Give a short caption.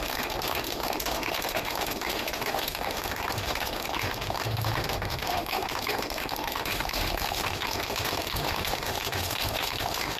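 A group of people clapping their hands, a dense, even run of claps that keeps up without a break.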